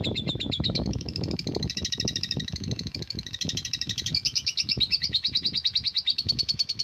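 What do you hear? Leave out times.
Fischer's lovebird giving a long chattering trill (ngekek).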